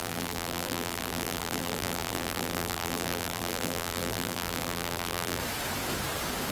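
Chunchi Falls on the Arkavathy river: falling water giving a steady, even rush of noise.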